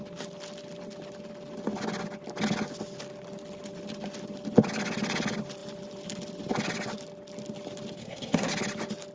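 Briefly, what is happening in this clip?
Kitchen knife sawing through a kimbap roll wrapped in dried seaweed on a wooden cutting board.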